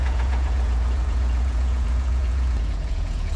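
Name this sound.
truck engine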